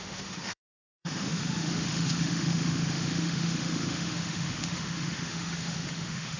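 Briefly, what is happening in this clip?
Steady low drone of an engine, typical of a motor vehicle running.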